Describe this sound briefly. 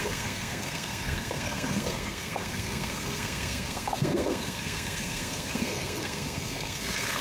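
Bacon frying in a pan over a campfire.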